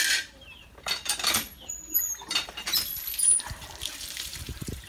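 A cleaver scraping scales off a large trevally in a few short strokes, then tap water pouring and splashing onto the fish as it is rubbed clean by hand, from about three and a half seconds in.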